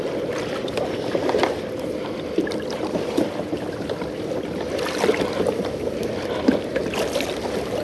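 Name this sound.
wading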